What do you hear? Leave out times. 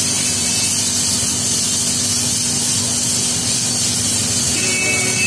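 A burning motorcycle, its petrol fire giving a steady hiss.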